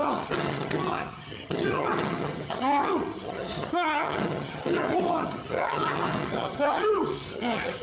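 Wrestlers' impacts on a canvas wrestling ring: sharp thuds and slaps about once a second as one wrestler strikes another down on the mat. People's voices call out throughout.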